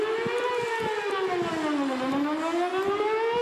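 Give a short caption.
Outdoor tornado warning siren sounding a loud, steady wail.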